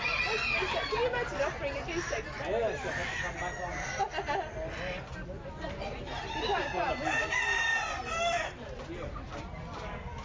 Poultry Tent at Devon County Show
Exeter, Devon, UK